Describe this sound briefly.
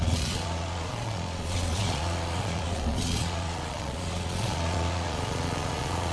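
Predator V-twin engine on a lift running steadily at idle.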